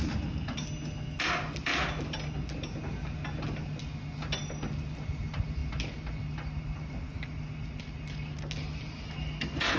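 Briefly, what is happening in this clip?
Forklift moving and lowering a steel shipping container: a steady low motor hum.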